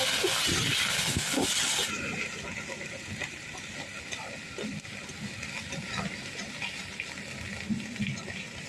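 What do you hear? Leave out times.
Sliced onions sizzling in hot oil in an aluminium kadai, stirred with a metal spatula that scrapes and taps against the pan.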